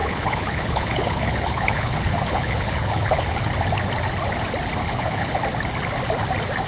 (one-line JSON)
{"title": "Meramec River Gravel Bar, Meramec Township, Missouri, USA - Riffle", "date": "2020-09-26 13:55:00", "description": "Sounds of a riffle from a gravel bar in the Meramec River.", "latitude": "38.53", "longitude": "-90.57", "altitude": "127", "timezone": "America/Chicago"}